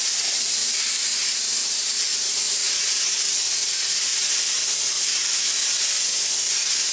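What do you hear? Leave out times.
Airbrush spraying paint.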